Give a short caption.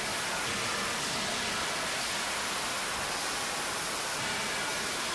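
Loud, steady rushing din of a forging workshop's machinery, with a few faint knocks showing through it.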